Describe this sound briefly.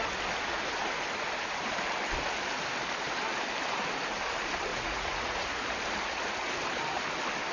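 Fast stream water rushing steadily over rocks in a natural waterfall cascade.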